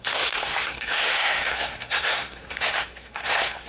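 Manila paper envelope crinkling and tearing as it is opened by hand: a run of irregular rustles and sharp crackles.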